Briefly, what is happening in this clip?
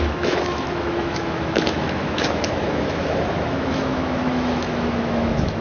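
Steady outdoor background noise with a faint engine hum from a distant vehicle.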